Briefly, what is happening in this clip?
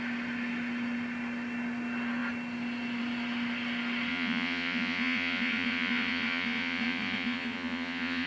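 Steady electrical hum under muffled locomotive sound in a rail yard.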